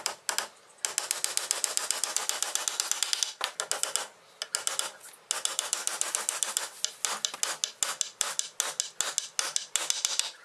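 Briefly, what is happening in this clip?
Small hammer driving thin nails into a wooden batten.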